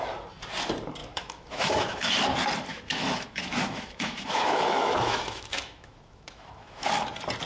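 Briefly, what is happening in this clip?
Hand tools scraping and knocking while a small batch of stiffened concrete is worked into a pad form: a run of short clinks and scrapes.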